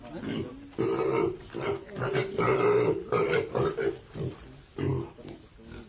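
Domestic pigs grunting in a pen, with people's voices talking over them.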